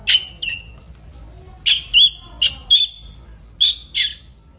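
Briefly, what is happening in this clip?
A baby monkey's short, high-pitched squeals.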